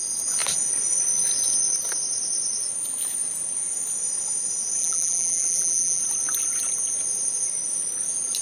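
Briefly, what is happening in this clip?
Steady, high-pitched chorus of forest insects, two shrill tones held without a break. A few sharp clicks and knocks cut through it.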